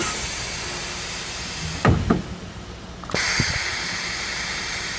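Compressed air hissing from a Siemens electro-pneumatic valve positioner as it drives the valve actuator through its automatic calibration stroke. There are two long rushes of air with a pair of short knocks and a brief lull between them about two seconds in.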